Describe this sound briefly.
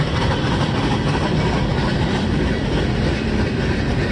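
Freight train cars (boxcars, centerbeam flatcars and a tank car) rolling past: a steady rumble of steel wheels on rail, with the clickety-clack of wheels over rail joints.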